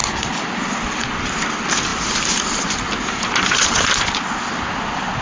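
Paper booklet handled and its cover page turned by hand: light crinkles and clicks of paper, then a short crisp rustle as the page flips over about three and a half seconds in, over a steady background hiss.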